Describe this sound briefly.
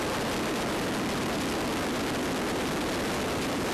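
Steady, loud rush of wind and engine noise from a motorcycle cruising at highway speed, with wind on the microphone.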